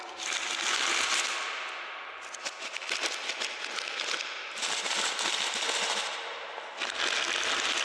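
Crinkly plastic candy packaging being handled and cut open with scissors: dense crackling and snipping that comes in several louder spells of a second or two.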